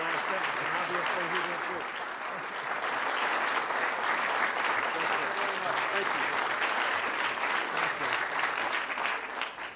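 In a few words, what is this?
applause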